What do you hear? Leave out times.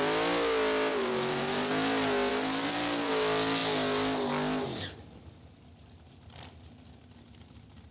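Drag race cars doing burnouts.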